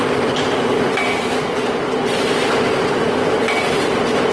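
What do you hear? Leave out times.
Vertical form-fill-seal atta packing machine with an auger filler and screw feed conveyor running.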